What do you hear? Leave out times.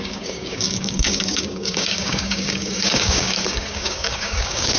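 Leaves and twigs rustling and crackling as someone pushes through dense undergrowth, branches brushing past.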